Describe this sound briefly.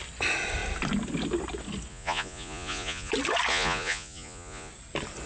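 Water sloshing and splashing as a small plastic bucket is dipped into a shallow rocky pool and lifted out full.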